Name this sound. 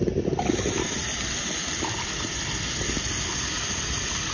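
moka pot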